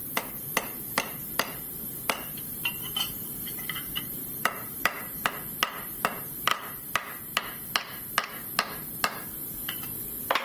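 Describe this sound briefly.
A hand hammer strikes a hot steel part on an anvil.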